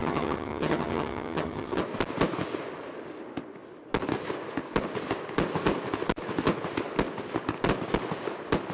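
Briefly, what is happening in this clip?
Two Vulcan Tiger firework cakes firing side by side: a rapid barrage of shots launching and bursting, with dense popping and crackle.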